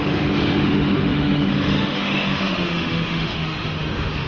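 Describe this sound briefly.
Twin Mercury 225 HP four-stroke outboard engines running with the boat under way, over a steady rush of wind and water.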